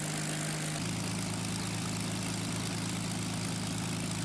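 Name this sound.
aircraft engine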